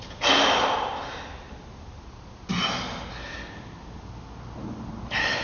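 A man breathing out hard three times, about every two and a half seconds, each breath starting suddenly and fading away: exertion breaths with each rep of a dumbbell row.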